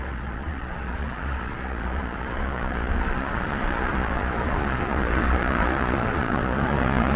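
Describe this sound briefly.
Outdoor city street ambience.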